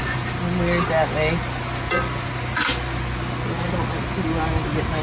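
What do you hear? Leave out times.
A cooking utensil scraping and tapping in a frying pan as sausage and onions are turned, giving scattered sharp clicks and a few low knocks over a steady low hum.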